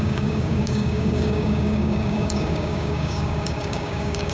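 Knitting needles clicking faintly as stitches are worked, a few scattered ticks, the sharpest about two and a half seconds in.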